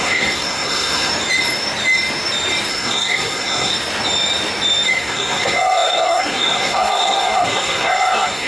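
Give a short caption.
Freight train of coal hopper cars rolling past, wheels rumbling on the rails with high squealing tones that keep coming and going.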